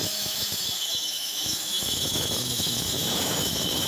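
Small hand-held electric circular saw running at full speed with a steady high whine as it cuts a notch in a plywood board. About halfway through, the cutting noise grows heavier and rougher as the blade bites further into the wood.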